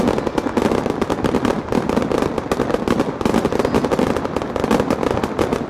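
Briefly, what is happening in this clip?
Fireworks display.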